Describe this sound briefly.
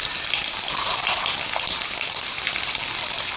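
Oil shallow-frying stuffed boiled eggs in a pan over a low flame: a steady sizzling hiss with many small crackling pops.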